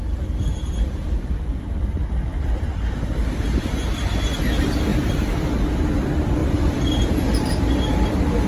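A train rolling close by: a steady rumble of wheels on rail with thin, high wheel squeals now and then, and a steady hum that comes in about four and a half seconds in.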